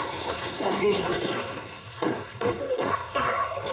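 Metal spoon stirring and scraping through a frying egg-and-masala mixture in an aluminium pot, over a light sizzle. The spoon strokes come sharper and quicker from about halfway through.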